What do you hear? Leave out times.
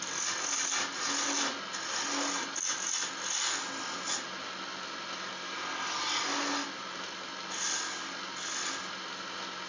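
Wood lathe running with a steady hum while a hand-held chisel cuts the spinning wooden spindle.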